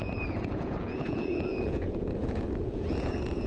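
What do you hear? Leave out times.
Railblazer single-rail roller coaster train running through its turns: a loud, steady rush of wind and track rumble.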